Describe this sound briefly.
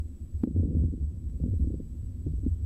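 Low, uneven rumble of canal water flowing past an underwater camera, heard through its housing, with faint scattered ticks and a thin steady high whine.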